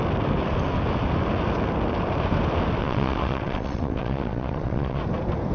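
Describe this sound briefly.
Wind blowing across the microphone.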